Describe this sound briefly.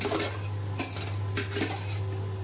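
Metal spoon scraping and clanking irregularly against a metal pot while stirring rice into chicken and vegetables, over a steady low hum.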